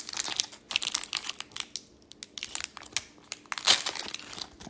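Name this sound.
card pack wrapper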